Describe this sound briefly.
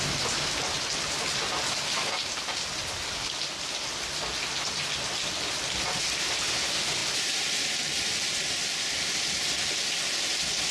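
Heavy thunderstorm downpour: a steady loud hiss of rain.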